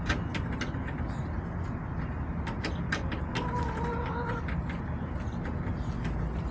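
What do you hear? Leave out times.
Backyard hens.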